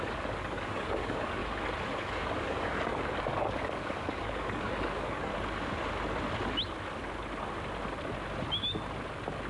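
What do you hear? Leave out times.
Steady rushing hiss of water running.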